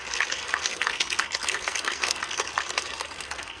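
Audience applauding: many hand claps blending into a steady wash.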